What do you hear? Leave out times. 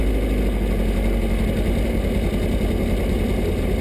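Volkswagen drag car's air-cooled flat-four engine running at idle, heard from inside the cockpit.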